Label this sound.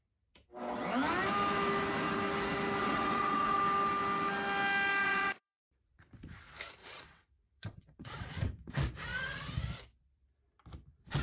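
router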